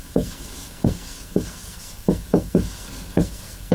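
Marker writing a word on a whiteboard: a string of about nine short, separate pen strokes and taps.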